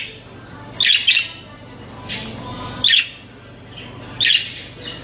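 Green budgerigar (budgie) chirping in reply to being called by name: about eight short, sharp chirps spread over a few seconds, some in quick pairs.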